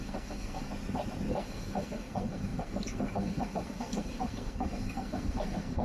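Close-miked chewing with soft, regular mouth clicks and smacks, about three or four a second, as a man eats.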